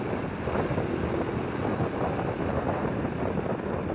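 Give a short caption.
Motorcycle ride through traffic: the engine runs under heavy wind and road noise on the microphone.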